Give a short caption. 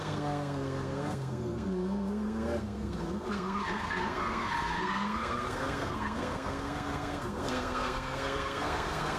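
BMW E36 drift car heard from inside the cabin while drifting: the engine's pitch rises and falls again and again as the throttle is worked, with tyres squealing through the slide.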